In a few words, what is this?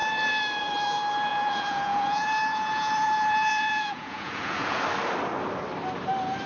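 steam whistle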